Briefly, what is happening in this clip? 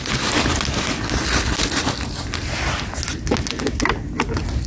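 Wood fire crackling: a constant scatter of small irregular pops and snaps from burning logs.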